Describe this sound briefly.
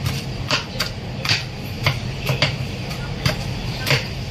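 Chinese cleaver chopping garlic on a plastic cutting board.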